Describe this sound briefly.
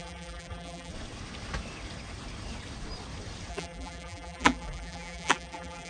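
Butchering beef ribs with a large knife and cleaver on wood: irregular sharp clicks and knocks of the blade against bone and the wooden block.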